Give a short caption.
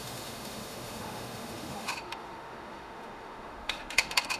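Cooking over an oak-ember fire.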